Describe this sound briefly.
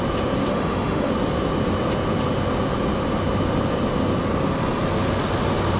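Cessna 208 Grand Caravan's Pratt & Whitney PT6A turboprop engine and propeller heard from inside the cabin during the final approach: a loud, steady drone with a high, steady whine.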